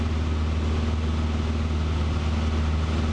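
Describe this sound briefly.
Cessna 150's four-cylinder Continental O-200 engine and propeller droning steadily in flight, heard inside the small cabin.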